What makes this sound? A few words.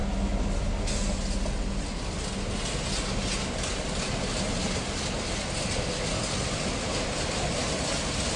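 freight train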